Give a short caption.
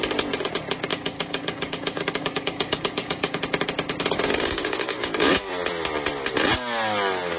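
TM SMR 125 Fi 2021's fuel-injected two-stroke single-cylinder engine running through a Pro Circuit Shorty R304 silencer. It idles with a rapid popping beat, is revved in several short throttle blips, and the pitch falls back each time the revs drop.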